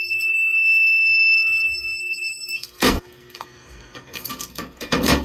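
Fire alarm sounder giving a steady high-pitched tone for about three seconds, which stops just before a single sharp click. Keys jangle near the end.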